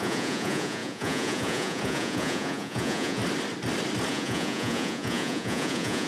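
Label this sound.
punch press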